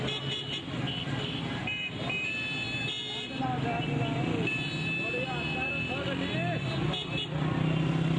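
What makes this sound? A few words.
vehicle horn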